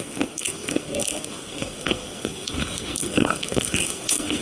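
Chewing and biting pieces of black slate pencil close to a small clip-on microphone: a string of sharp, irregular crunches and crackles, the loudest a little past the middle and near the end.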